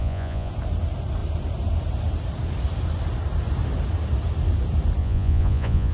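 Crickets trilling steadily, a continuous high chirring over a low, even background rumble.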